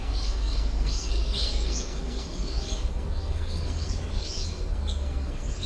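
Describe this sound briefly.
Many small birds chirping and twittering in quick, overlapping calls over a steady low rumble.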